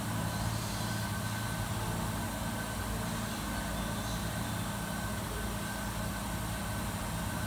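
Steady low machine hum with a thin, constant high whine over it, unchanging throughout: continuous running noise of kitchen equipment such as fans or refrigeration.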